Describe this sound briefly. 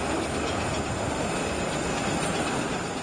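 Jet airliner's engines at takeoff power as it lifts off and climbs out.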